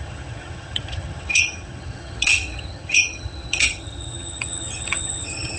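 Brass Zippo-style petrol lighter lid being flicked open and snapped shut: four sharp metallic clinks, the characteristic "keng keng", each with a ringing tail, followed by a couple of faint ticks.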